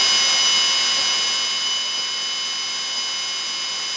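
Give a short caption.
Steady electrical hum and several high, thin whine tones over a soft hiss, as heard through a light aircraft's headset intercom audio.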